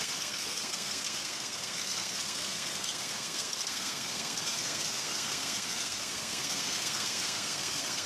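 Hail and heavy rain pelting down in a dense, steady hiss.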